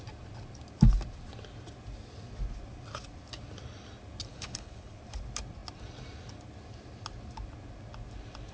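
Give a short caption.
Small clicks and scrapes of metal tweezers picking at wires and plastic parts inside the opened plastic housing of a JBL Flip 4 speaker.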